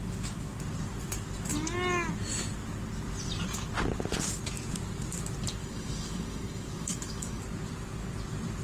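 A kitten gives one short meow about one and a half seconds in, rising then falling in pitch. About halfway through there is a single loud knock, with faint scattered clicks around it.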